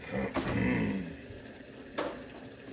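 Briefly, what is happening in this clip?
Stainless-steel pots and kitchen utensils clinking and clattering against each other a handful of times.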